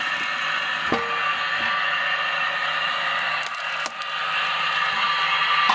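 Homemade wood-splitting machine running with a steady mechanical whine from its drive and gearbox, broken by a few sharp knocks and cracks of wood being split and knocked against the steel tray as a pine log is fed to the wedge.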